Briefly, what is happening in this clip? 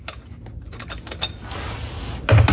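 A few light metallic clicks as fingers handle a car wheel's lug nuts.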